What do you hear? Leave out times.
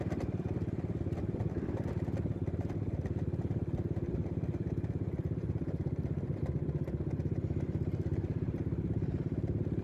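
Motorcycle engine running steadily while riding, with road and wind noise.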